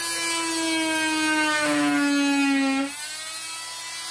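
A small corded handheld power tool's motor runs with a steady whine as its blade cuts a slot into PVC pipe. The whine grows louder and dips slightly in pitch under load in the middle, then drops back suddenly just after three seconds and runs on lighter.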